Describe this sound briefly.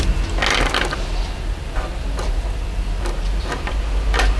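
Light, irregular clicks and taps of a plastic ballpoint pen being batted and nudged across a wooden tabletop by a kitten's paws, over a steady low hum.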